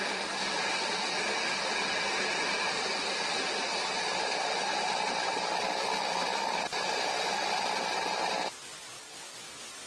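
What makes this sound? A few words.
background noise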